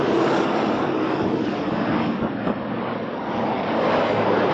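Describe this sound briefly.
Four Pratt & Whitney R-1830 Twin Wasp radial engines of a B-24 Liberator bomber droning loudly in a low flypast. The engine pitch slides down several times as the plane passes.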